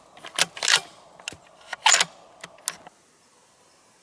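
A string of sharp metallic clicks and rattles in a few quick groups over about two and a half seconds, the handling sound of a bolt-action .243 rifle, typical of its bolt being opened and closed to cycle a round after a shot.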